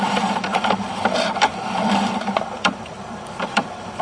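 Sewer inspection camera being pulled back out of the drain line, with a handful of sharp clicks and knocks from the push cable and camera head over a steady mechanical hum.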